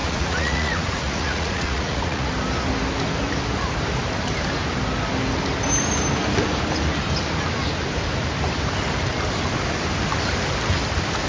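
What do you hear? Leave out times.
Steady outdoor lakeside ambience: an even wash of noise like lapping water or wind, with faint short chirps scattered through it.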